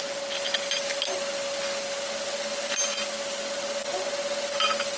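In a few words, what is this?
cordless drill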